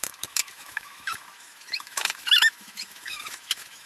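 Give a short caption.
Condiment squeeze bottles squirting into small glass bowls, with many irregular clicks and clinks of bottles, caps and a spoon against the glass and short squeaky squeals.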